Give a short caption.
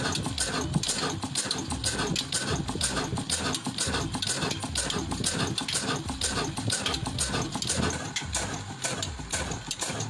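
Old horizontal stationary diesel engine with large flywheels running steadily under its own power, a rapid, even beat of exhaust and combustion knocks.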